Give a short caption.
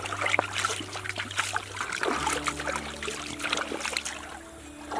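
Water splashing and dribbling as wet hands rub and rinse a large snakehead fish on a wet wooden chopping board, with many small irregular slaps and squelches.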